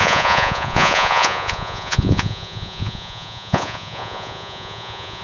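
Two shotgun shots about a second apart, each trailing off in an echo, followed by a few light clicks and knocks as a shotgun is loaded with a shell.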